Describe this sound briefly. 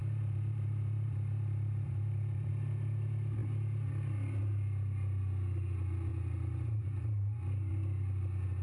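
Honda VTR sport motorcycle's V-twin engine running steadily under way, recorded from the bike.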